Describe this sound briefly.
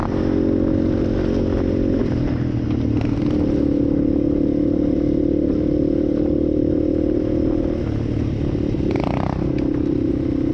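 ATV engine running along a bumpy trail, its pitch rising and falling with the throttle. A few short knocks and rattles come over it from the quad jolting over bumps.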